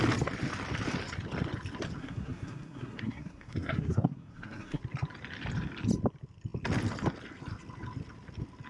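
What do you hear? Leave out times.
Mountain bike descending a dirt trail at speed: tyres crunching and scraping over dirt and loose stones, the bike rattling over bumps, and wind rushing on the microphone, in uneven surges with a couple of short lulls.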